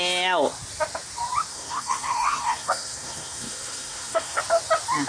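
Hens clucking softly: a run of short rising notes about one and a half seconds in, then a few short clucks near the end.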